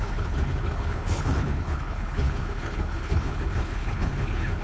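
Large 4x4 expedition truck's diesel engine running steadily with a deep low drone, with a brief hiss about one and a half seconds in.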